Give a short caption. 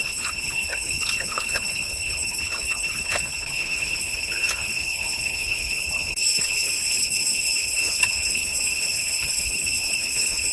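A chorus of forest insects makes a steady, high-pitched, unbroken trill in several even tones.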